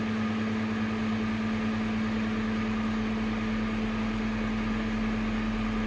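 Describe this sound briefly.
Steady electrical hum and fan-like hiss from the running amplifier test bench.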